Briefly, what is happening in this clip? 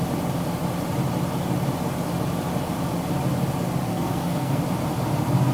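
Car driving at highway speed, heard from inside the cabin: a steady low engine hum and road noise.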